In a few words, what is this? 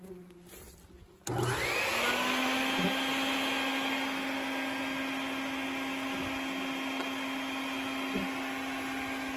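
vacuum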